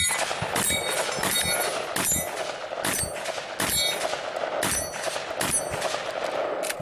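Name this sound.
shotgun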